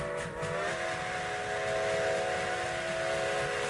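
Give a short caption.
Multi-chime steam locomotive whistle tuned to a C-sharp diminished chord, made from six-inch pipe. A low train rumble comes first.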